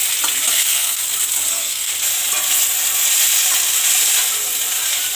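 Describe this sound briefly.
Slit okra frying in mustard oil in a stainless steel kadhai on a low flame: a steady sizzle.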